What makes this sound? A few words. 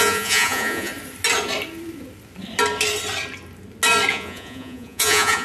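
stirring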